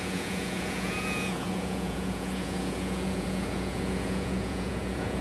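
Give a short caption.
Hydraulic excavator's diesel engine running steadily under load as the loaded bucket swings round and tips soil into a dump truck bed.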